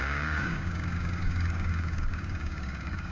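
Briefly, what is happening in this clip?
ATV (quad) engine running steadily while riding a dirt trail, with several short, sharp bursts.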